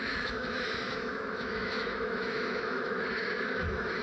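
A large cluster of honey bees buzzing in a steady hum as the colony begins walking into a hive box. There is a soft low bump near the end.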